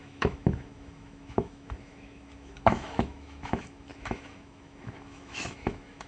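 Wooden spoon knocking and scraping against a cake mould while sticky pound-cake batter is spread in it: about a dozen irregular knocks with a few short scrapes, over a steady low hum.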